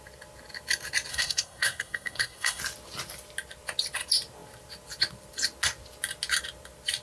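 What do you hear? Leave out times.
Small metal pick scraping packed gunk out from between a bicycle chainring's teeth.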